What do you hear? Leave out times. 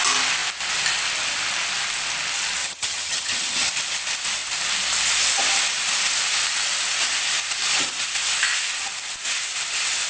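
Chopped onions and a spoonful of paste frying in hot mustard oil in a steel kadai, sizzling steadily. A metal spatula stirs and scrapes the pan, with a sharp tap now and then.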